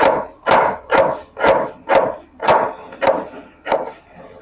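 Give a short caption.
Kitchen knife chopping garlic cloves on a wooden cutting board.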